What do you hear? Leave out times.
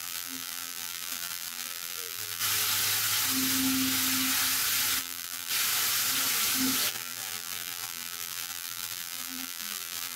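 Lidded pot of tomato sauce simmering on a lit gas burner: a faint, steady hiss, with faint low tones coming and going in the background.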